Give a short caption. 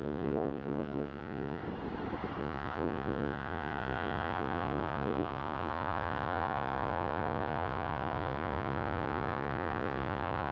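Boeing 727-200 freighter's three tail-mounted Pratt & Whitney JT8D turbofans at takeoff power during the takeoff roll, a loud, rough, steady jet noise.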